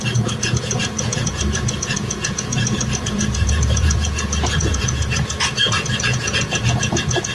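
Light metal clicks from hands adjusting the steel frame and cutter of a watchmaker's topping tool, the loudest about two-thirds through, over a fast, even ticking of about five ticks a second and a low hum.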